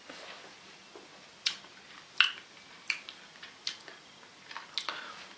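A quiet sip from a glass, then a series of short, sharp lip and tongue smacks, about one every second, as the beer is tasted in the mouth.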